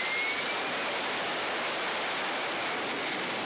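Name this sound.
jet engine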